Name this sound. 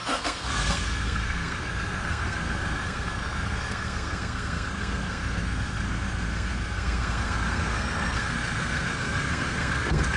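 car engine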